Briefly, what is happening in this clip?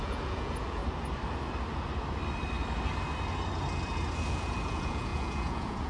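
Steady road-traffic noise at a busy city intersection: a continuous low rumble of passing cars, vans and trucks.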